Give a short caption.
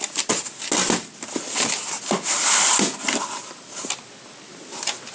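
VHS tapes and their cases being handled: irregular sharp plastic clicks and knocks mixed with short rustles.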